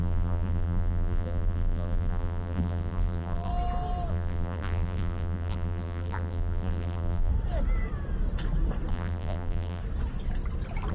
Rijeka, Croatia, Kantrida - Binaural Sea Under Rocks
EM172 -> PCM-D50
17 September 2012, 18:36